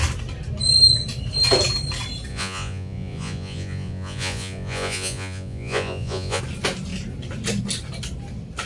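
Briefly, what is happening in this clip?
Small objects being handled and dropped into a wicker basket on a desk: a run of light clicks, taps and rustles.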